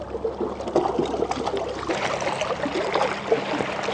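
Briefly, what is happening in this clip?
Small waves lapping and trickling among shoreline rocks, quiet and irregular.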